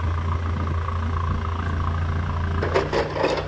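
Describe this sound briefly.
Komatsu WB97 backhoe loader's diesel engine running as the backhoe digs.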